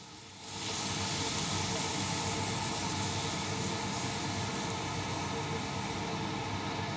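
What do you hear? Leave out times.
Food sizzling in a stainless steel frying pan on a gas hob while being stirred with a spatula.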